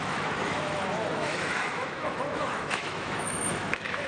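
Ice hockey play on a rink: a steady scrape and hiss of skate blades on the ice, with players' distant calls and one sharp stick-on-puck clack about three seconds in.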